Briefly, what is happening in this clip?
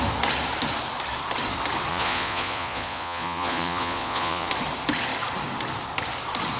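Skipping rope striking a hardwood floor in a steady run of taps, with the rope swishing through the air between strikes.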